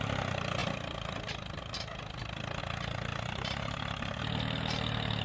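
Tractor engine running steadily, a little louder from about four seconds in, with a short pitched tone near the end.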